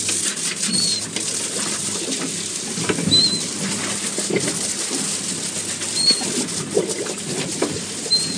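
Seabirds calling over open water: short, high chirps every one to three seconds, over steady wind and sea noise on a small boat.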